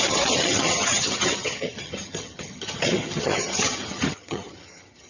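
Metal cat-food bowl with dry kibble clattering and rattling on a tile floor. It is loudest in the first second, then fades and gives way to near silence shortly before the end.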